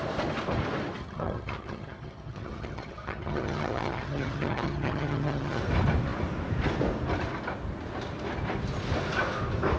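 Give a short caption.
Demolition-site machinery: heavy diesel trucks running while a loaded truck carrying steel bridge-girder sections drives past, with irregular metal clanks and knocks throughout.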